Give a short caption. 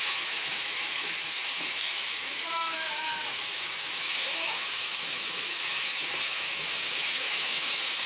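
Pork, eggplant and mushrooms sizzling steadily in a hot pan of sauce while a wooden spatula stirs and turns them.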